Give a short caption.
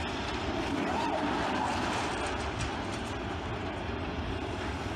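A tracked demolition excavator at work, its diesel engine running steadily under the noise of its hydraulic crusher jaws breaking up concrete terracing, with scattered knocks.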